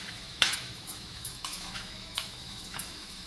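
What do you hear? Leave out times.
A metal spatula stirring liver and skin pieces in a frying pan: irregular scrapes and knocks against the pan, with a few sharper clanks, over a faint frying sizzle.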